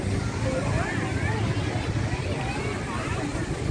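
Crowd babble: many voices talking at once, none of them clear, over a steady low rumble.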